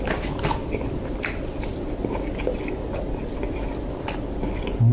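A person chewing a mouthful of stuffed flatbread close to the microphone, with scattered faint clicks of the mouth and food. A short low vocal sound comes near the end.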